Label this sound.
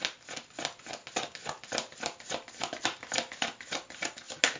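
playing cards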